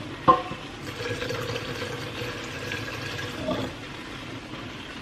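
Water poured from a saucepan into a glass blender jar, a soft steady trickle for about three seconds, after a single knock about half a second in.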